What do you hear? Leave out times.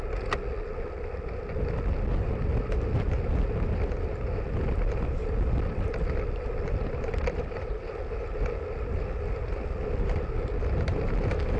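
Wind buffeting and road rumble on a bicycle-mounted camera's microphone as the bike rides along the road, with a few sharp clicks and knocks.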